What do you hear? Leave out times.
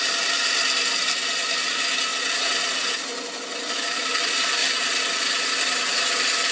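Inland DB-100 band saw with a water-dripped diamond blade running and grinding steadily through a glass bottle as it is fed into the blade.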